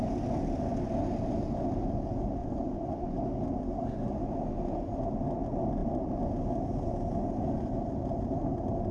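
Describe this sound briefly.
Steady wind rumble on the microphone of a moving rider, over the running engines of slow road traffic alongside.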